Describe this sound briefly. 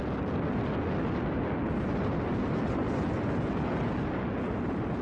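Erupting volcanic vent throwing up lava spatter and glowing fragments: a loud, steady, low rumble without distinct separate blasts.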